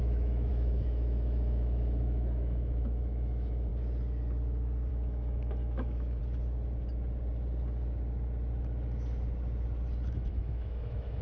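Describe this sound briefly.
A sportfishing boat's engine running steadily, a low drone with a constant pitch. A few faint clicks sound over it.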